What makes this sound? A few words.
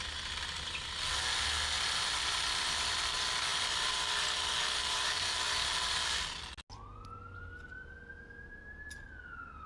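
drill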